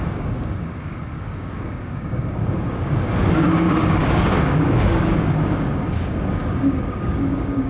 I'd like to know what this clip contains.
Soundscapes > Indoors
AMBIENCE INTERIOR WIND NOISE WINDOW
Wind coming through a small gap in the window at night Recorder: Zoom F8 Microphones: Sennheiser 8050-8030 MS setup in a Cinela Zephyx suspension.
ambience, ambient, blow, field-recording, gasps, interior, storm, wind, window